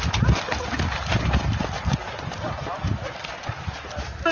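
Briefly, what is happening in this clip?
Several horses milling and jostling at close range, their hooves thudding on snow and mud. Men's voices call out at times, loudest in a couple of stretches.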